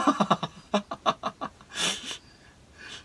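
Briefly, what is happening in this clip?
A man laughing.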